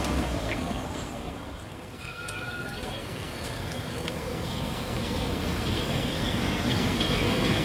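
A TFS tram moving near a stop, its low rumble growing steadily louder over the second half with a faint steady whine, over outdoor background noise and a few brief bird chirps.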